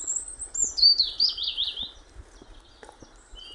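A songbird singing: one phrase of high, quick notes that steps down in pitch over about two seconds, followed a little later by a few short, fainter notes.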